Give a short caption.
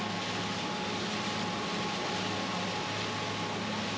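Triple outboard motors running at speed, a steady low drone over the rush of wake water and wind.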